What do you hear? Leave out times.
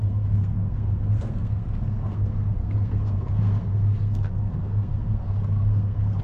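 Steady low hum of a boat's motor running, with wind and sea noise around it.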